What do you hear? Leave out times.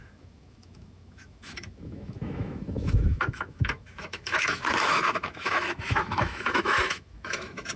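Paper instruction sheets being handled, unfolded and flipped: irregular rustling and crinkling of paper in bursts, with a few dull knocks.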